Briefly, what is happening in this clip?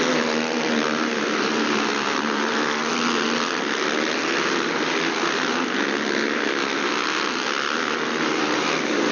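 A pack of racing quads (ATVs) revving hard together as they race past on a dirt track, many engines overlapping in a loud, continuous sound.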